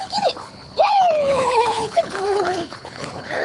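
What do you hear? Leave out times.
High-pitched excited vocal calls without words, several of them sliding up and down in pitch.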